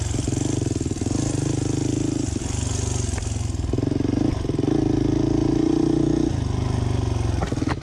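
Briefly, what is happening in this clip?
Off-road motorcycle engine heard close up from on the bike.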